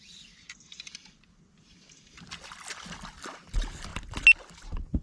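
Handling noises on a fishing kayak: a run of sharp knocks and rattles with low thumps against the hull and small water splashes, starting about halfway through and loudest in the second half, with a brief squeak near the end.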